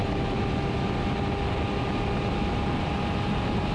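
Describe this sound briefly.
Four-cylinder motorcycle engine running under way, its pitch climbing slowly and steadily as the revs build, over constant wind and road rush.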